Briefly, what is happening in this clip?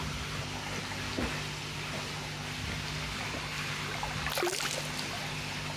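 Steady trickling and hiss of water flowing into a fish tank, with a faint pump hum underneath.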